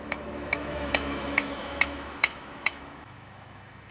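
Hammer striking a steel road guardrail post: eight evenly spaced metallic clinks, a little over two a second, that stop about three seconds in.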